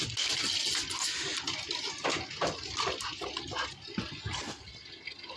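Water splashing and pouring while a dog is bathed. A rush of splashing starts about half a second in, followed by scattered splashes that die away after about four and a half seconds.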